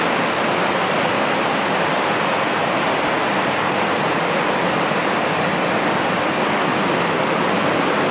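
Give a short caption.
Steady, even rushing noise with no pitch or rhythm, and a faint high thin tone that comes and goes.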